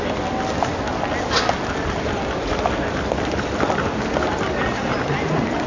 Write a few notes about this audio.
listen to the waves of people arriving and leaving - this recording follows as third to steps, steps and cases